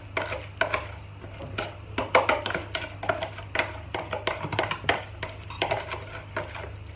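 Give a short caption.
Wire whisk scraping and tapping against a plastic tub and a foil baking tray as thick banana cake batter is scraped out into the tray: irregular clicks and scrapes in clusters, over a steady low hum.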